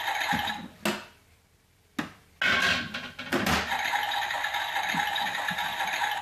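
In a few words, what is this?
toy washing machine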